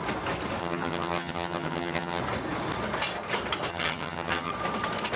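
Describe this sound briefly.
Cab noise of a two-foot-gauge Fowler steam tank locomotive working along as it climbs: a steady run of engine and rolling noise.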